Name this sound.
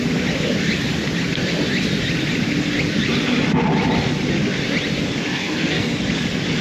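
ambience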